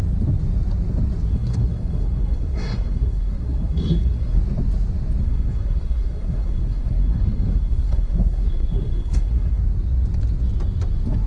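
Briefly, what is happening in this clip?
Steady low rumble of a car driving through city traffic, heard from inside the cabin, with vehicle horns honking now and then.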